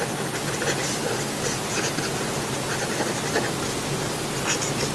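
Parker Sonnet fountain pen with a medium nib writing cursive on notebook paper: faint, light scratching of the nib in short irregular strokes.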